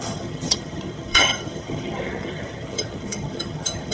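A single clink of a metal utensil against a glass mixing bowl about one and a half seconds in, ringing briefly, followed by a few faint ticks near the end.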